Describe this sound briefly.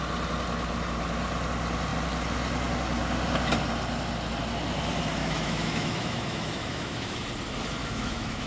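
Diesel engines of heavy trucks, including a tanker truck, running at low speed as they crawl past close by, their pitch wavering. A few short sharp sounds and hisses, typical of air brakes, cut in over the engines.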